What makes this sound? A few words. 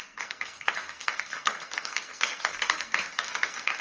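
audience applause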